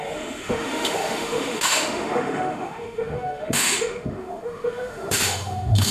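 Sharp knocks and clanks of a small electric motor's metal housing being handled on a workbench. Three louder knocks come a second and a half to two seconds apart.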